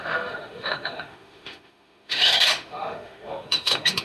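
A plastic serving spoon scraping and knocking against a glass baking dish as soft dessert is scooped out, with a louder scrape a little past halfway and a few sharp clicks near the end.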